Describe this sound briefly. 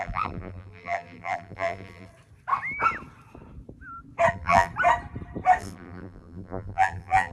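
Shepherd's whistle commands to a working border collie.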